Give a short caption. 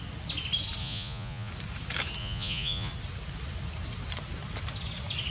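Wild birds chirping in many short, repeated calls over a steady high-pitched hum, with a few faint clicks.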